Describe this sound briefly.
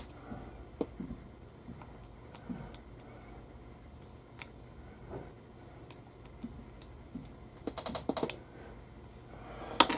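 Scattered light clicks and taps of hand tools and small plastic model parts being handled at a modelling bench.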